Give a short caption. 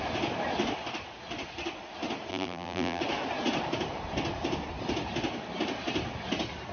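West Bengal Sampark Kranti express train approaching at speed, growing louder.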